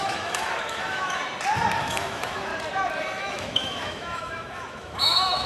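Sound of a live basketball game in a gym: a basketball bouncing on the hardwood court, with players and spectators calling out, echoing in the hall.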